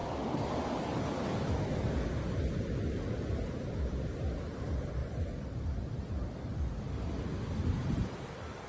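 Ocean surf breaking and washing up a sandy beach, with wind rumbling on the microphone; the low rumble eases about eight and a half seconds in.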